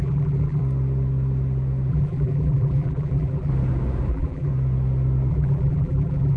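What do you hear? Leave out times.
Car driving along a highway.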